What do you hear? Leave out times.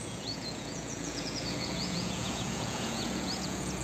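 Car-carrier truck engine running as it drives along the road.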